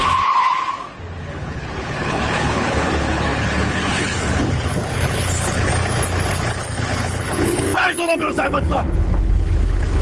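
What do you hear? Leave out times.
Road traffic.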